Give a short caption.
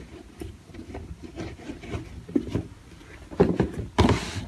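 Cardboard shoe box being handled and opened: a string of knocks and scrapes of the box and lid.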